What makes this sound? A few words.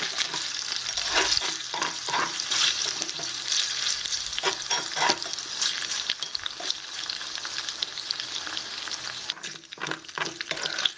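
frying oil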